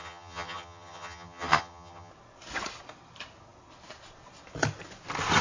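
Plastic blister-card toy-car packages being handled, with scattered light clicks and taps of plastic and card, a sharper click about two seconds in, and a louder rustling, sliding sound near the end as packs are pulled out of a cardboard box.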